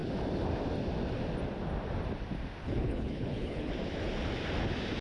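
Strong wind buffeting the microphone over surf breaking and washing up a shingle beach, a steady rumbling rush; the sound cuts out for an instant near the end.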